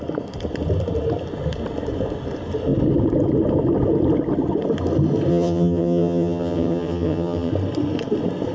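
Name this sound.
bubbles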